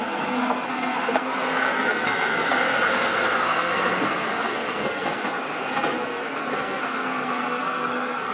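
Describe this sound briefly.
Hyundai 220 crawler excavator's diesel engine running under load as it digs and swings, with a low hum that comes and goes, plus the noise of loose earth being dumped into a steel dump-truck bed.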